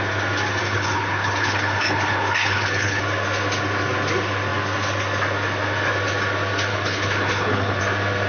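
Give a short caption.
Steady electric motor hum of machine-shop equipment.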